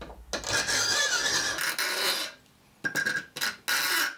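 Hand file rasping across a small steel knife blade to shape it: a long run of filing strokes in the first half, then three short strokes near the end.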